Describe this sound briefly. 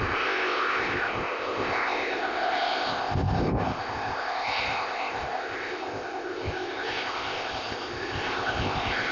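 Jet engines of a Boeing 737 airliner running at power on its takeoff roll, a steady roar with a faint whine. Gusts of strong wind buffet the microphone with low rumbles throughout.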